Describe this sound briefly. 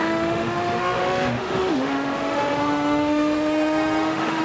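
Porsche Cayman race car's flat-six engine, heard from inside the cockpit at racing speed.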